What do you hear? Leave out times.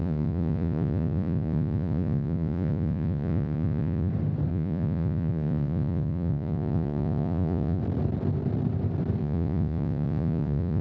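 Honda VFR750's V4 engine running at a steady cruise, its pitch drifting gently up and down, under heavy wind rush on the microphone.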